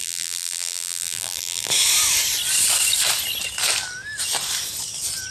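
Dry grass and rice stubble rustling and crunching underfoot as someone walks through it, with a loud brushing hiss about half a second in and many small crackles. A few faint short chirps sound in the background.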